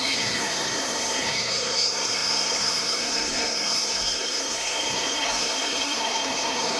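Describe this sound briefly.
Vacuum cleaner motor running steadily with a high whine whose pitch drifts up and down as the suction load changes.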